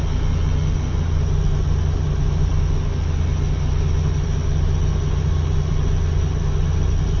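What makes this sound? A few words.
tractor engine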